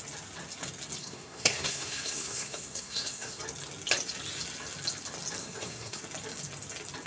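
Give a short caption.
Whole boiled eggs frying in hot oil in a kadai.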